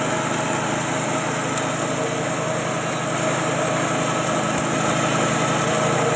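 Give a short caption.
Small 6.5 hp single-cylinder petrol engine running steadily, driving a grinding mill that turns feed into fine meal, with the mill's rushing noise over the engine.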